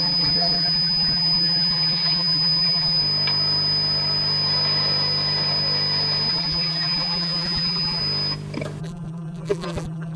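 Pionier U2 valve radio tuned between medium-wave stations, giving a steady hum with interference tones and a high whistle, the noise from energy-saving bulbs and switching power supplies. About eight and a half seconds in, the whistle and much of the hum cut out and the set turns quieter, with scattered crackles.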